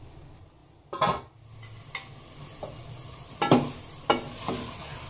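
Metal spoon stirring and scraping seviyan (vermicelli) in a steel pot, knocking against the pot's side several times, the loudest knock about a second in. A soft sizzling hiss from the hot pot runs under the stirring from about one and a half seconds in.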